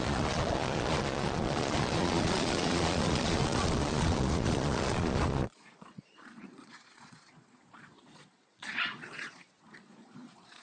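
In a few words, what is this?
dog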